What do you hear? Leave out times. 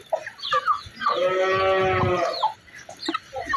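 Chickens clucking and peeping as they feed, many short falling chirps one after another.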